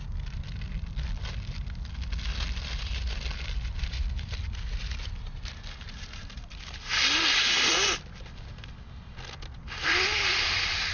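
A paper bag being unwrapped with light rustling, then blown up with two long breaths into it, each about a second. Near the end comes a single sharp bang, the bag bursting.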